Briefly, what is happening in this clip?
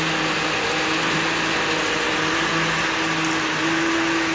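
Truck-mounted concrete conveyor running steadily while it feeds concrete down its chute: a loud, even engine and machinery hum whose pitch wavers slightly, over a rushing noise.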